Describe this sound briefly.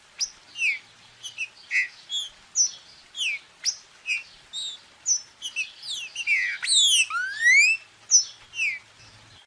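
Green-winged saltator (trinca-ferro) singing.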